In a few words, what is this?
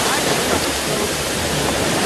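ocean waves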